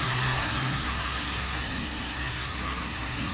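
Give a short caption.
Tuned Fendt 614 tractor engine, said to make 300 hp, running at full power on a pull.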